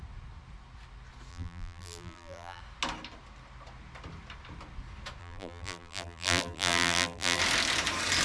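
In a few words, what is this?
power driver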